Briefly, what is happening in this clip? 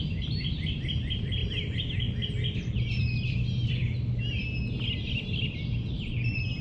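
Several songbirds singing at once, a dense run of overlapping chirps and trills, over a steady low hum of background noise.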